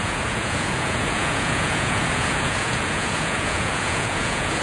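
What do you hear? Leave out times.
Heavy downpour of a summer thunderstorm, a steady dense hiss of rain.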